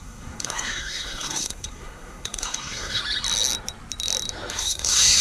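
Fishing reel clicking in short, irregular runs while a hooked fish is fought on the line.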